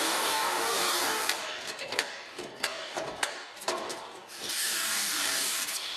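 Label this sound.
angle grinder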